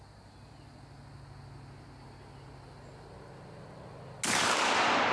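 .54 caliber Thompson Center Hawken muzzleloader firing one black-powder round-ball shot about four and a half seconds in. It is a sudden, loud boom with a long tail that fades over a second or two.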